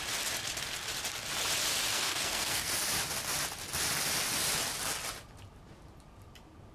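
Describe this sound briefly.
A clear plastic vaporizer balloon bag crinkling and rustling as it is handled close to the microphone.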